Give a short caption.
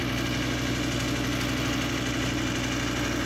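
Lamborghini 95 hp tractor's diesel engine running steadily under way while carrying a round bale on its front loader, growing louder as it comes closer.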